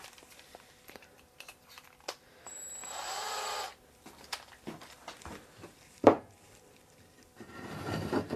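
Small clicks of drill bits and tools being handled. About two and a half seconds in, a cordless drill whirrs for about a second with a slightly rising pitch as a bit is set in its chuck. Later there is one sharp knock of a 2x4 block set down on the workbench, then a second or so of wood sliding across the bench.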